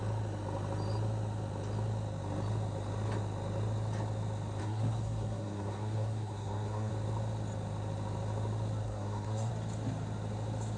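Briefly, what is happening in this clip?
Diesel engine of a JCB 3DX backhoe loader running steadily while its backhoe digs and loads sand, with a few faint knocks.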